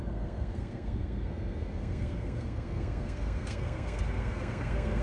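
A golf cart's motor running close by: a steady low rumble that grows a little louder near the end.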